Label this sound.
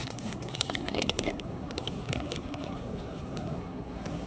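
plastic bag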